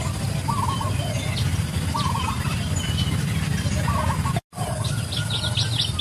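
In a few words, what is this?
birds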